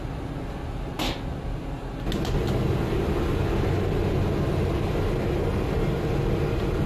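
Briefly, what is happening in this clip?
Bakery machinery running with a steady low hum.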